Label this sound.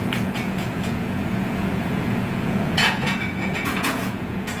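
spatula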